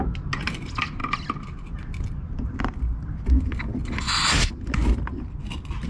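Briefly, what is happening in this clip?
Brass quick-connect coupler on a compressed-air hose clicking and clinking as it is pushed onto the smoke tester's air regulator inlet, with a short hiss of air late on as the coupling seats.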